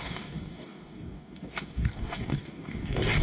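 Rustling and knocking of close handling, then a loud splash in shallow pond water at the bank about three seconds in.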